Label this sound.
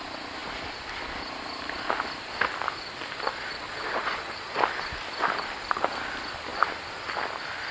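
footsteps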